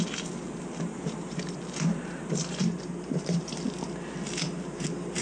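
A large spoon scraping scales off a panfish on a wooden cutting board: irregular short scrapes and clicks, the sharpest a little over one and a half seconds in.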